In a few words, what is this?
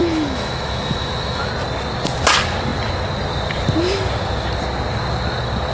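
softball bat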